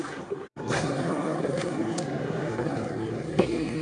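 Water splashing and sloshing as a snakehead thrashes in a water-filled plastic crate. After a brief dropout about half a second in, a steady engine-like drone runs to the end.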